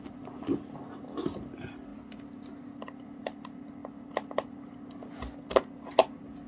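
Scattered small clicks and light knocks of a desk lamp and its plug being handled, plugged in and switched on, over a faint steady hum.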